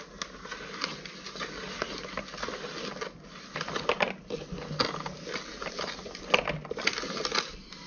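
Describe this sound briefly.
The plastic mixing dome of a toy bath-bomb maker, hand-cranked to churn bath-bomb powder and crystals. It makes a dense, irregular crinkly rasping and clicking, with a few short pauses as the crank stops and starts.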